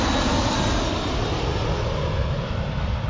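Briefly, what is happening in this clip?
Airliners flying low on approach to land, engines running, in two passes.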